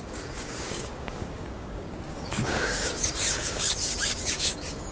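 Soft rustling and small clicks of hands untangling a fishing pole's float rig and line from around the pole tip, starting about halfway through as a run of short handling noises.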